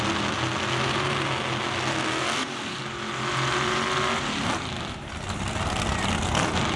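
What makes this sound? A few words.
drag car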